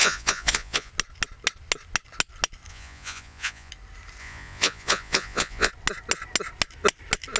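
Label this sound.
chisel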